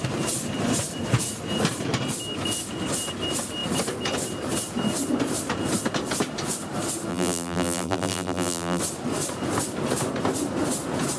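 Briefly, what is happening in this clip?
15-inch gauge miniature steam locomotive pulling away and gathering speed, its exhaust beats coming quicker and quicker, heard from the carriage right behind it. Steam hisses from the open cylinder drain cocks, and the wheels rattle on the track.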